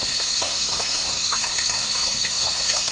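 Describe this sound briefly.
Bathroom faucet running a thin stream into the sink basin, a steady trickle broken by small irregular splashes where a cat laps at the falling water.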